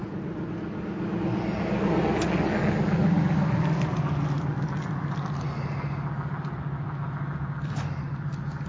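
A motor vehicle passing on the street: a low engine hum swells to its loudest about three seconds in, dropping slightly in pitch, then slowly fades.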